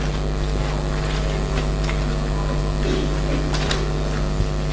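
A pause in speech: steady low electrical mains hum, with a few faint, short clicks.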